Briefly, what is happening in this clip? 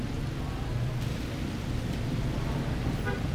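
Steady low rumble with a hiss over it, like roadside traffic.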